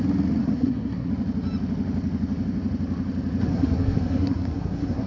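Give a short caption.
ATV engine running steadily with a fast, even throb.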